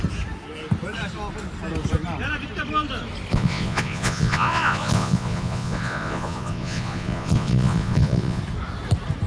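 Footballs being kicked during training: a string of sharp, irregularly spaced thuds, the loudest two close together about seven and a half seconds in. Shouts of players are heard from a distance between the kicks.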